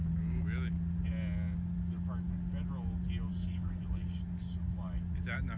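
Cabin drone of a 1990 Nissan Pulsar GTi-R's turbocharged four-cylinder engine and road noise while cruising: a constant low hum that holds one pitch, with no revving.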